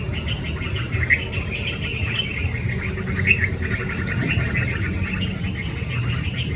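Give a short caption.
Birds chirping busily over an insect's steady, evenly pulsed high buzz.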